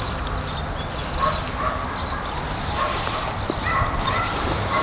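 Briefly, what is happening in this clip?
Short animal calls scattered throughout, each brief and pitched, over a steady low rumble.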